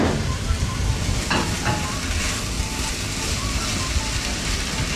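Rice and green spinach sauce sizzling in a hot, oiled frying pan while being stirred with a silicone spatula: a steady sizzle, with brief clicks just after the start and again about one and a half seconds in.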